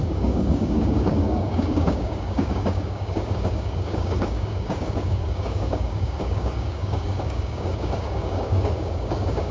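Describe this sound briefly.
Electric model freight train running along its track with a steady low running noise of motor and wheels.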